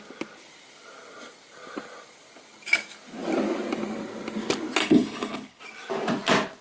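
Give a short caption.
Plywood drawer pushed and pulled open and shut several times on metal telescopic drawer slides.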